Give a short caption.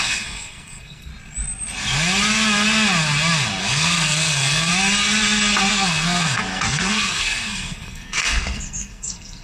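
Chainsaw revving in bursts, its engine pitch swinging up and down as the throttle is worked.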